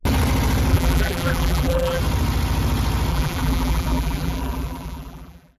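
Volkswagen Kombi engine running with a steady, rapid pulsing beat after repairs to its fuel system, fading out near the end and then cutting off.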